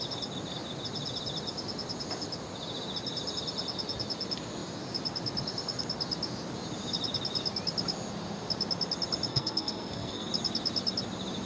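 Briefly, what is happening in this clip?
Several insects singing at once in short, rapidly pulsed high-pitched trills that repeat over and over, over a steady low background rumble.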